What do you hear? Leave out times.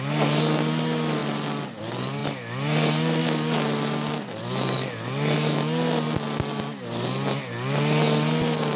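Backpack brush cutter engine running at high revs while it cuts tall grass.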